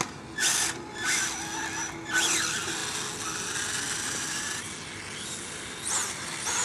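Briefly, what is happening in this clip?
Brushless electric motor of a SkyRC Super Rider SR4 RC motorcycle whining as it drives, the pitch gliding up and down several times as it speeds up and slows.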